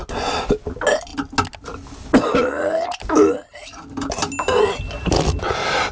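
A person gagging and coughing over and over, retching at the stench of a fouled toilet waste pump.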